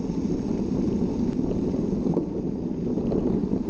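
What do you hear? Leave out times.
Steady wind rush on the microphone of a camera riding along on a mountain bike, mixed with the bike's rolling noise over the trail.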